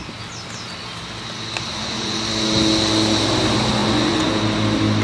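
A steady engine drone: faint at first, it grows louder about one and a half seconds in and then holds, a low hum with a higher whine above it.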